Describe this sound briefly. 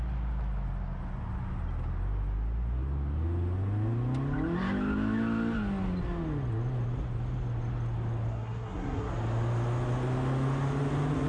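Mazda Miata's four-cylinder engine pulling away from idle and accelerating through the gears of its manual gearbox: the pitch climbs in each gear and drops sharply at three upshifts.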